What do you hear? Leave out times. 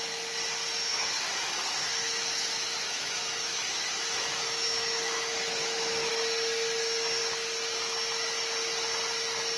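A 1600 W, 30-litre stainless-steel wet-and-dry canister vacuum cleaner running steadily at full suction, a loud motor whine over rushing air, as its floor nozzle sweeps grit and paper scraps off the carpet.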